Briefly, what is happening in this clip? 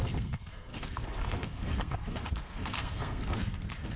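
Horse galloping on a dry dirt track, hoofbeats under heavy wind rumble on the rider's head-mounted camera microphone.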